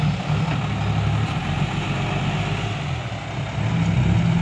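Six-wheel dump truck's diesel engine running at idle with its tipper bed lowered, then pulling louder about four seconds in as the truck moves off.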